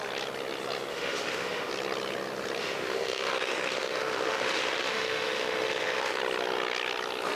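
A steady mechanical drone with a low hum, like a propeller aircraft's engine running, fading in at the start.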